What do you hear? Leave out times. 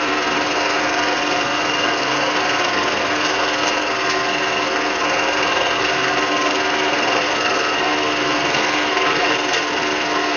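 Steady mechanical whir of a film projector running, with several held tones over a fine clatter and no change in pitch or level.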